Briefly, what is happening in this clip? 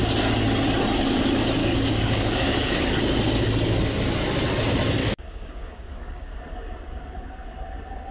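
Passenger train running past on the line, a loud steady rumble of wheels and engine.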